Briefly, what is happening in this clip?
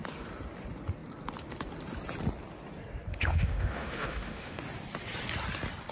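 Boots crunching and brushing through dry grass and brush on a steep climb, in irregular steps with clothing rustling.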